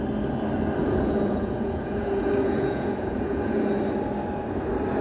Sound effects > Vehicles
Tram passing by at moderate speed (30 kph zone) on a track embedded in asphalt. Recorded in Tampere, Finland, in December 2025 in a wet weather with mild wind. May contain slight background noises from wind, my clothes and surrounding city. Recorded using a Samsung Galaxy A52s 5G. Recorded for a university course project.
embedded-track, moderate-speed, passing-by, Tampere, tram